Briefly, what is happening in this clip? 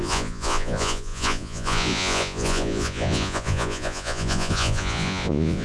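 Wet squelching and rubbing of hands pulling the innards out of a large, freshly caught blue-eye trevalla, in short irregular strokes over a steady low hum.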